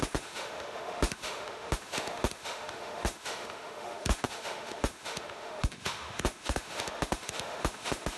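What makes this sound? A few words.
fireworks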